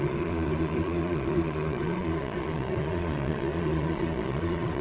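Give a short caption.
Steady machine hum with one constant mid-pitched tone over a low noise bed.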